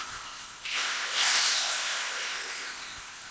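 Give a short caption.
Power drill boring holes through the sheet-metal rear body panel for plug welds.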